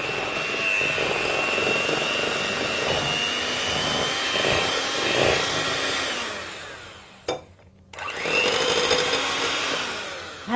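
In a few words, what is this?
hand mixer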